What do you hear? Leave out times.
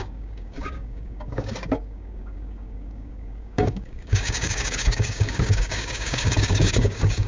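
Scrubbing an enamel-lined pan by hand.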